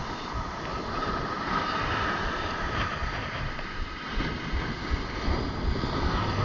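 Surf breaking and washing up the sand, with wind buffeting the microphone; a stronger gust thumps on it near the end.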